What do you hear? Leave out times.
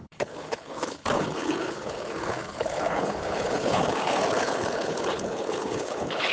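Skateboard wheels rolling over rough asphalt and concrete, a steady grinding noise that swells and fades. Several sharp clacks of the board hitting the ground break through it.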